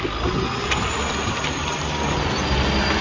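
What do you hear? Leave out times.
Kubota M6040's four-cylinder diesel engine running steadily under load as it pulls a disc plow through wet paddy soil.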